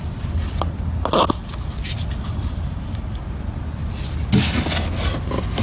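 Hand-handling sounds of a plastic funnel and a shop rag: a sharp click about a second in, then a cluster of rustling and scraping near the end, over a low steady hum.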